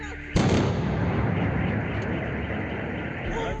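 A single loud explosion about half a second in, its sound fading slowly over the next three seconds or so.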